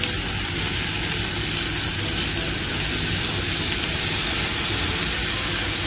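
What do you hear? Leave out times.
Shrimp sizzling steadily in oil on a hot stovetop grill pan over high heat.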